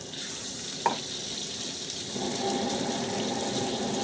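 Egg frying in hot oil in a wok, a steady sizzle that gets louder about half a second in. One sharp knock comes about a second in, and a thin steady tone joins the sizzle just after halfway.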